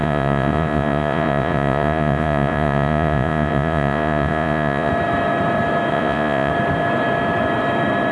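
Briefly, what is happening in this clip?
Aérospatiale AS350B Squirrel helicopter heard from inside its cockpit in flight: a steady, even rumble of engine, rotor and airflow with several high steady whining tones over it, unchanging throughout.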